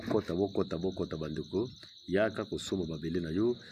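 A person talking, with a steady high-pitched cricket trill running underneath.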